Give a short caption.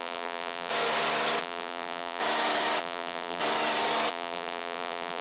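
Small tractor's engine running at a steady speed while driving along the road, a constant fairly loud drone with a hiss over it.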